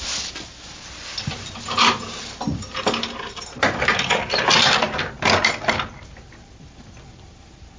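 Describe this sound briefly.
Wooden knocking and rattling.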